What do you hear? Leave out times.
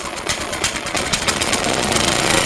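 Troy-Bilt riding lawn mower engine cranked by its electric starter on power from a portable jump starter, because the mower's lead-acid battery is dead.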